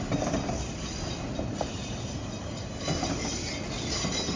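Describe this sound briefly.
Freight train of autorack car carriers rolling past at a level crossing: a steady rumble and clatter of steel wheels over the rails.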